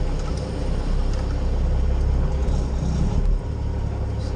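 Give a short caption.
Semi truck's diesel engine heard from inside the cab while driving, a steady low rumble that pulls harder.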